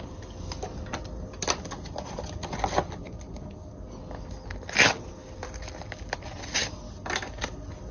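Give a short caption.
Paper tea bag wrappers being torn open and crinkled by hand while the bags are pulled out of their box: irregular short rips and rustles, a few of them louder.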